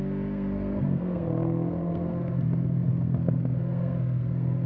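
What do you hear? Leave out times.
1993 Suzuki GS500E's air-cooled parallel-twin engine, loud through a Takkoni slip-on exhaust with the dB killer removed, running on the move. It holds a steady cruise.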